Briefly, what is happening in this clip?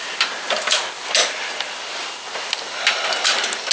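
Ratchet wrench on the crankshaft bolt of an Audi V6, turning the engine over by hand after a new timing belt is fitted: faint, irregular metallic clicks in short clusters. The engine is being turned to check that the new belt runs free and nothing binds.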